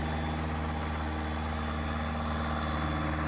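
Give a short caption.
Turbocharged Rotax 914 engine of a RANS S-7S light aircraft running steadily, with an even low hum and propeller drone.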